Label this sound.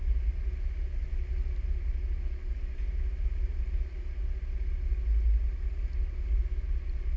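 car engine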